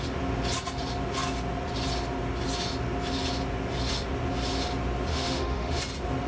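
Hand chain of a 2-ton chain block being pulled hand over hand, a regular rasping rattle about twice a second, as the crosshead pin is lowered onto its bearing. A steady low hum runs underneath.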